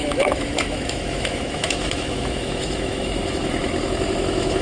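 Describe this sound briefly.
Road bicycles being ridden, heard from a bike-mounted camera: steady wind and road noise with a few sharp clicks and knocks.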